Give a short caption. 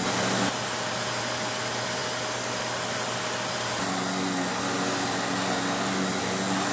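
Vacuum cleaner running with a loud, steady rushing noise and a motor hum.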